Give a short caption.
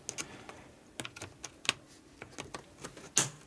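Lid of a plastic tub of marinated meat being worked and pried open.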